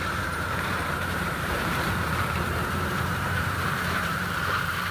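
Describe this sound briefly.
FAE forestry mulcher driven by a Fendt 936 tractor shredding bushes: a steady, loud whine of the spinning mulcher over the tractor's diesel engine, with scattered cracks and snaps as branches are chewed up.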